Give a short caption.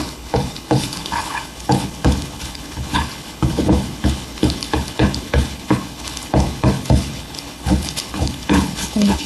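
Eggs scrambling in a frying pan, with a faint sizzle under the repeated scrapes and taps of a plastic slotted spatula pushing them across the pan.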